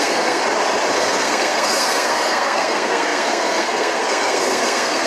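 Cars of a CSX mixed freight train rolling past at a grade crossing: the steady, loud noise of steel wheels running over the rails.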